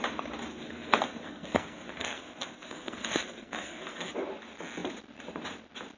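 Close rustling and handling noise of the phone being moved over a fabric blanket: scattered scratches and clicks, with a few sharper clicks between a half and three and a half seconds in.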